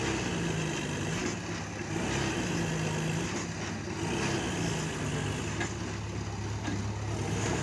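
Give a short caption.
Heavy diesel engine running steadily.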